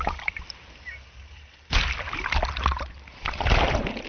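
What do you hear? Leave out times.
Small sea waves breaking and washing over a camera at the waterline in shallow surf.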